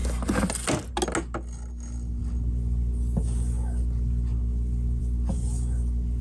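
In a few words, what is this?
paint can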